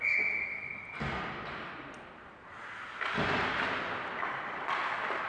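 Ice hockey rink sounds: a short, steady, high whistle-like tone near the start, then two heavy thuds about a second and three seconds in, with smaller knocks over general rink noise.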